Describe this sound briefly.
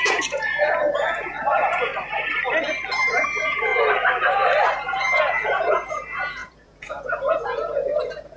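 Speech: voices talking almost all the way through.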